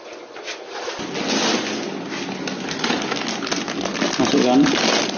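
Clear plastic bag of caustic soda (sodium hydroxide) flakes being handled, crinkling and rustling continuously from about a second in.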